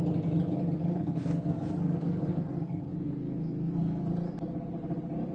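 A motor engine running steadily and loud, a low even hum that holds its pitch throughout.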